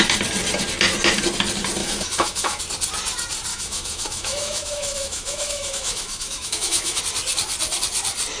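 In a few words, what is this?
wire brush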